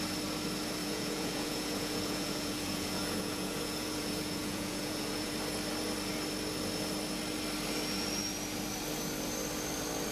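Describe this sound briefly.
de Havilland Canada DHC-6 Twin Otter's twin PT6A turboprop engines heard from the cockpit, spooling up as the power levers are advanced for the take-off roll.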